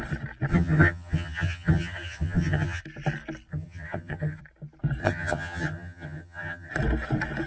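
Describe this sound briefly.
Movement and handling noise of a player on the move carrying an airsoft rifle: irregular thumps and knocks from footsteps and the gun and gear jostling, with rustling between them.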